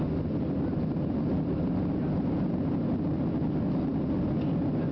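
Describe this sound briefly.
Loud, steady cabin noise inside a Boeing 737 airliner climbing out after takeoff: jet engine and rushing airflow as a deep, even rumble that does not change.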